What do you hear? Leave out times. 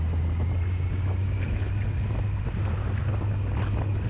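Kawasaki Z750 motorcycle engine running under way, with a heavy wind rumble on the microphone.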